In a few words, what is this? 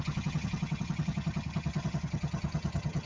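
motorcycle engine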